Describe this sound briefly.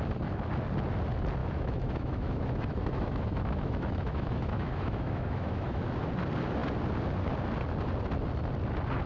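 Wind rushing over the camera microphone on a TVS Ntorq 125 scooter ridden at about 60 to 90 km/h, a loud steady rumble, with the scooter's engine running under it.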